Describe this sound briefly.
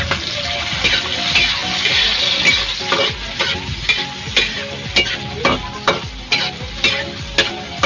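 Chopped clam meat sizzling in a black frying pan while being stirred with a metal spatula.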